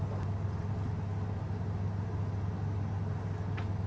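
A steady low mechanical hum, with a couple of faint clicks near the end.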